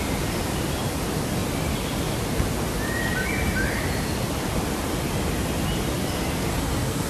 Soundscapes > Nature
20250418 17h02-18h00 - Gergueil forest chemin de boeuf
Subject : One of a few recordings from 10h37 on Friday 2025 04 18, to 03h00 the Saturday. Date YMD : 2025 04 18 Location : Gergueil France. "Chemin de boeuf". GPS = 47.23807497866109, 4.801344050359528 ish. Hardware : Zoom H2n MS mode (decoded in post) Added wind-cover. Weather : Half cloudy, little to no wind until late evening where a small breeze picked up. Processing : Trimmed and Normalized in Audacity.
spring, birds, nature, ambience, April, H2N, 21410, Cote-dor, ambiance, Forest, MS, France, Mid-side, Zoom-H2N, field-recording, Gergueil, forret, Rural, windless, country-side